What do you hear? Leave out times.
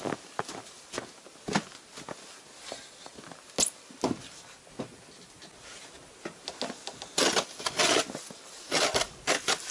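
Boots crunching through snow.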